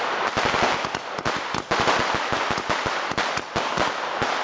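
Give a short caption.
Two fireworks going off at once.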